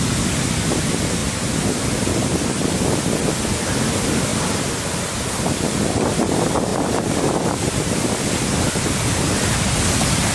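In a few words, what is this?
surf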